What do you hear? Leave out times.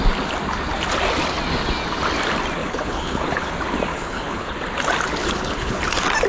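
River water rushing and splashing.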